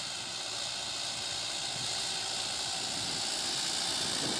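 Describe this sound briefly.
Sonalika Sikander 750 tractor's diesel engine running steadily under load as it pulls a disc harrow through tilled soil.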